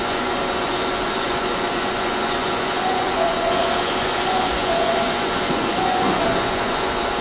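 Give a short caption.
Steady hum of a Hankyu 1000 series electric train standing at the platform, its air-conditioning and onboard equipment running.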